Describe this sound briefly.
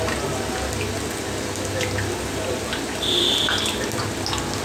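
Onion pakodi batter sizzling as it deep-fries in hot oil.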